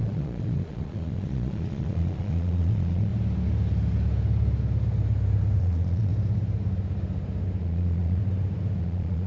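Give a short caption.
Classic Volkswagen Beetle's air-cooled flat-four engine running as the car pulls away and drives past at low speed.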